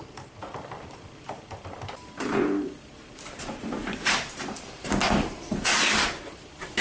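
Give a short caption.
A key blank being jiggled in the keyway of a Yale padlock held in a bench vise, the impressioning step that makes the pins mark the blank: faint metallic clicks and rattles.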